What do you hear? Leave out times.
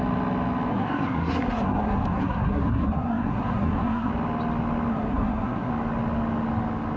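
ACA Screamer S-10 outdoor warning siren sounding its steady alert tone, holding pitch and slowly easing in loudness.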